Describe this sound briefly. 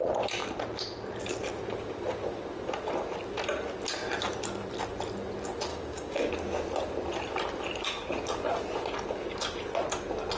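Wet chewing and biting of seafood, with frequent irregular sharp clicks and mouth smacks.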